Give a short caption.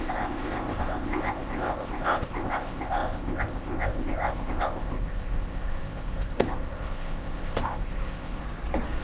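Thick chili-garlic sauce bubbling and sizzling in a nonstick pan as it simmers down to thicken.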